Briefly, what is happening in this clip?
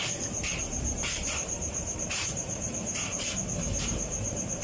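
Crickets chirping steadily: a continuous high, rapidly pulsing trill.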